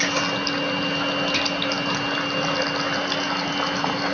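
Beef heart curry simmering in a metal kadai over a gas flame: a steady bubbling hiss with scattered small pops as the gravy is brought to a light boil.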